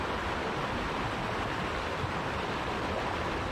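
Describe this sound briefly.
Creek water rushing over rocks in a shallow riffle: a steady rush, with a couple of faint ticks.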